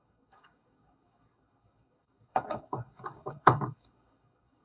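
Fingers handling wires close to the microphone: a quick run of rubs and taps about two and a half seconds in, lasting under two seconds.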